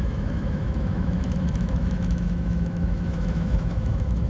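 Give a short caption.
Airbus A319 landing rollout heard inside the cabin: a loud, steady rumble of engines and wheels on the runway as the jet slows with its ground spoilers up.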